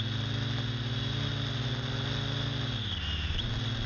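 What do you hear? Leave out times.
Electric motor and propeller of a radio-controlled model aircraft, heard from a camera on board: a steady motor hum with a high whine above it, its pitch wavering as the throttle changes.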